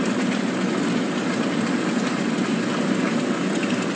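Steady low machinery rumble from a maple syrup evaporator running in a sugarhouse while the automatic draw-off lets finished syrup out into a stainless tank.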